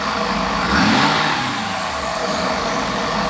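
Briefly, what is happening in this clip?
Ford 6.7 Powerstroke V8 turbo-diesel idling steadily.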